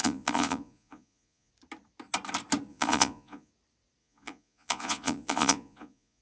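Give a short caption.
The right-hand deck (Deck 2) of a Technics RS-TR373 dual cassette deck, the deck with the fault, clicking and clunking in clusters as its transport buttons are pressed and the tape mechanism engages.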